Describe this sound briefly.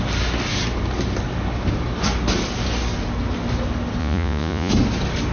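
A styrofoam fish-shipping box being handled: a few short knocks and scrapes as its lid is lifted off and set aside, over a steady low hum.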